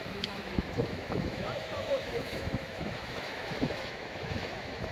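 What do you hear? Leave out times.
Wind buffeting the microphone over the steady wash of sea surf, with faint voices in the background.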